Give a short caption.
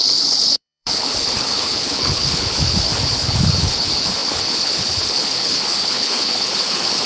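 Background chorus of calling insects.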